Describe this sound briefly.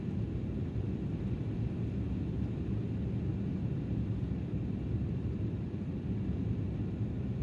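Steady cabin noise inside a jet airliner flying level above the clouds: a constant low rumble of engines and rushing airflow that does not change.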